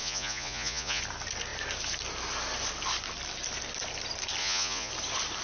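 A litter of puppies lapping and slurping soft food from a bowl: a run of quick, irregular wet clicks and smacks.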